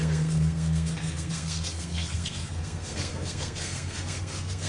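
Hands rubbing a sugar-and-oil scrub over each other's skin in circular movements: a continuous scratchy rubbing, with a low steady hum underneath.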